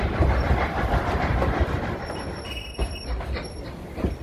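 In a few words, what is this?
steam train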